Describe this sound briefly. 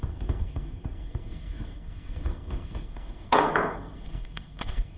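Board eraser rubbing back and forth across a whiteboard, wiping it clean, with small scrapes and knocks as the block moves.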